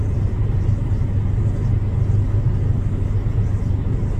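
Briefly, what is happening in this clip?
Steady low rumble of an idling car engine, unchanging throughout.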